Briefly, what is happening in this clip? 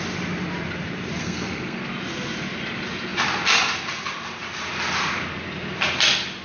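Passenger train coaches rolling steadily past on the track with a continuous rumble.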